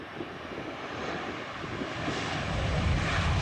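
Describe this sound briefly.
Boeing 737-800's CFM56 jet engines on the landing rollout just after touchdown.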